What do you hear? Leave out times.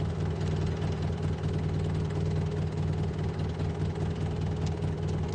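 A small engine idling steadily, with an even low running tone.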